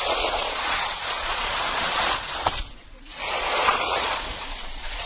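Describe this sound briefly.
Steady rushing water noise, swelling and easing.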